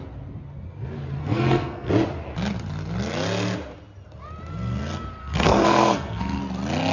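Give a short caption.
Monster truck engine revving again and again, its pitch climbing and falling in repeated swells with brief dips between.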